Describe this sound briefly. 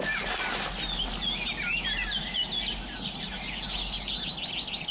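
Birds singing and chirping over quiet riverside ambience, many short rising and falling calls.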